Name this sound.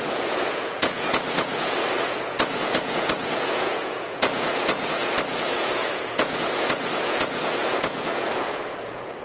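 rifle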